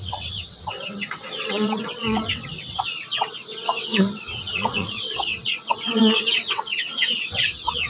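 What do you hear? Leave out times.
Chickens clucking, with many quick high falling peeps like chicks calling, over the hum of honeybees around a nest entrance.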